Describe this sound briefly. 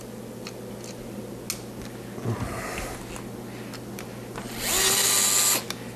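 A 3.5-inch hard drive in a plastic tool-less tray is handled and slid into a metal drive cage. A click and some rustling come first.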